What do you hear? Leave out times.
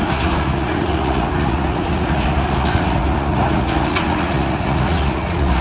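Bag conveyor line running: steady machinery noise with a steady hum, and a few faint clicks.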